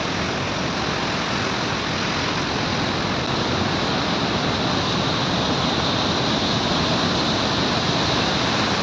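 Swollen waterfall in flood, muddy white water pouring over rocks in a steady, unbroken rush.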